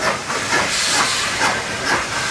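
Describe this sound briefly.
C&TS #489, a narrow-gauge K-36 Mikado steam locomotive, working slowly through the yard under a steady hiss of steam.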